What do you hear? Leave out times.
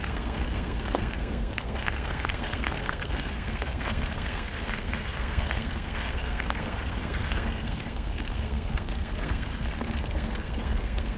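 Mountain bike tyres rolling over a dry dirt trail: a steady rushing noise full of small crackling clicks from grit and stones, over a low rumble.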